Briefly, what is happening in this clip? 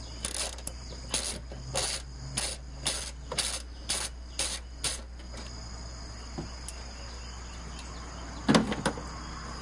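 A ratchet on long extensions backing out a 10 mm bolt: a few scattered knocks of the tool early on.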